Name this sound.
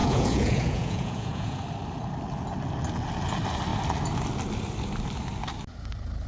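SUV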